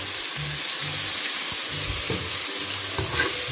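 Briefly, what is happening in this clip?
Shrimp deep-frying in a wok of hot oil: a steady sizzle.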